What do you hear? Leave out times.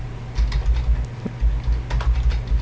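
Computer keyboard being typed on: an irregular run of separate keystrokes as numbers are entered, over a steady low hum.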